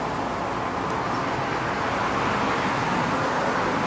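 Steady rushing background noise with no distinct events, slowly getting a little louder.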